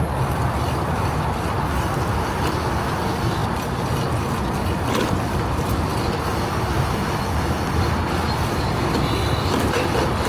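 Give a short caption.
Steady rolling noise of a bicycle riding along an asphalt path.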